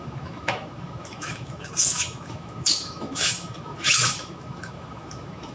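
Close wet mouth sounds of eating by hand: lip smacks and sucking on fingers, in about five short bursts.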